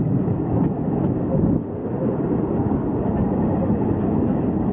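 Passenger train running along the track, heard from a coach: a steady rolling rumble of wheels on rails.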